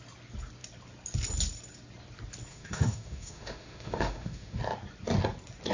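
A dog playing on a carpet: a louder scuffle about one and a half seconds in, then a string of short, separate dog noises as it paws at a moth and rolls on its back.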